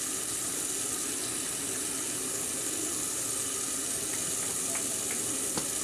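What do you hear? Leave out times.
Tap water running in a steady stream from a gooseneck faucet into a stainless steel sink, giving a steady hiss.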